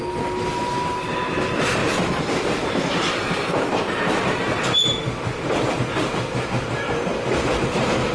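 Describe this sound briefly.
Running sound of a Tobu 800 series electric motor car (MoHa 804-2) between stations: a steady rumble with rail-joint clickety-clack and a thin motor whine.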